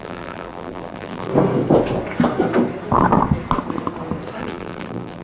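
Room noise in a meeting hall: indistinct voices talking low, loudest in the middle, with a few light knocks and shuffles of people moving at the tables.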